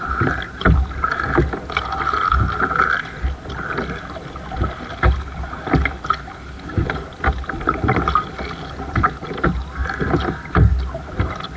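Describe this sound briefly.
Paddling a Seabird Discovery sea kayak: the paddle blades dip and splash and water slaps the hull.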